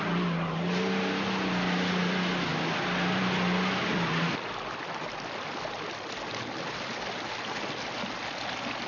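Off-road 4x4 engine running hard, a steady drone that cuts off about four seconds in, leaving a rushing noise.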